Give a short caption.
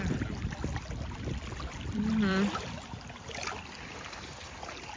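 Sea wind buffeting the microphone, with small waves lapping in shallow water.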